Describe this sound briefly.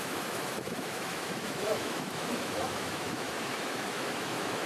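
Heavy downpour pelting wet asphalt: a dense, steady hiss of rain.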